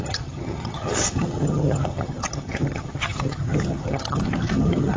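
Close-miked chewing of soft xue mei niang (cream-filled mochi), with many short wet mouth clicks and smacks.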